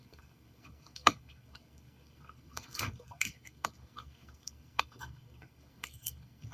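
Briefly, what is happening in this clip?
Eating sounds: chewing and mouth noises, with sharp clinks of a fork and spoon against a bowl scattered irregularly throughout.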